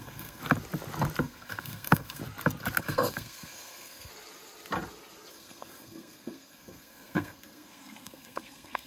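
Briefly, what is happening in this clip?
Roasted guinea fowl being handled and torn apart by hand on a wooden cutting board.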